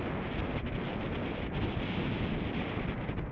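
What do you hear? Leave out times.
Wind buffeting the microphone of a camera worn by a cyclist riding a road bike.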